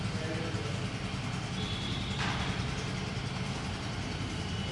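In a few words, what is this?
scooter engine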